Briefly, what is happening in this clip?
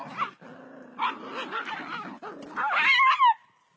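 Dog barking and yipping, ending in a run of loud high-pitched yelps that cut off suddenly.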